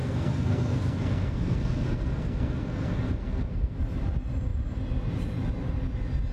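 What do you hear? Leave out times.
Several BNSF diesel-electric freight locomotives passing at speed.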